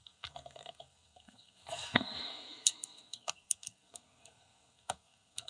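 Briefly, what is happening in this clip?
Lock picks working the pins of a Brinks 30mm brass padlock.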